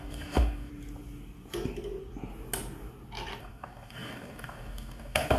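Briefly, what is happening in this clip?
Small metallic clicks and taps as check-valve parts are handled and fitted into a pressure washer pump's brass manifold with a hand tool.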